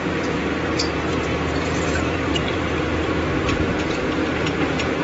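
Fresh goat milk pouring from a stainless steel milk pail through a funnel lined with paper milk filters into a glass jar: a steady, faint trickle with a few soft ticks.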